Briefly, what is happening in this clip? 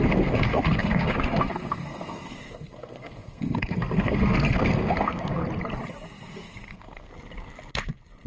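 Underwater sound of a scuba diver breathing through a regulator.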